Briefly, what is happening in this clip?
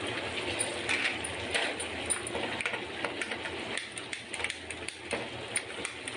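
Stovetop cooking: a large pot of rice boiling hard on a gas burner, with a wooden spoon clicking and knocking in a wok of curry.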